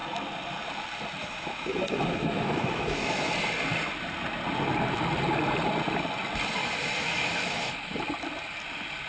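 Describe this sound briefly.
Scuba diver breathing through a regulator, heard underwater through the camera housing.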